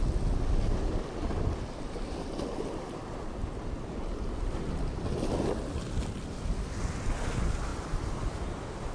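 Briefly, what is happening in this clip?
Sea surf breaking and washing over rocks, with wind buffeting the microphone.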